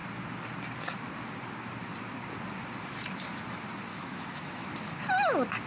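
Puppy letting out a short high whine that falls steeply in pitch, about four and a half seconds in, while play-fighting with another puppy; before it only faint scuffling and one sharp click about half a second in.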